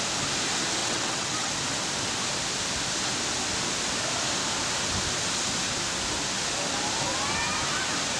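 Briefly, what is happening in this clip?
Steady rushing of water from a resort pool's waterfall and water features, with faint distant voices and a couple of brief knocks.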